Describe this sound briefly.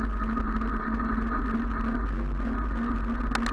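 Wind rumble on a handlebar-mounted camera's microphone while riding, over a steady hum from the moving vehicle and the road.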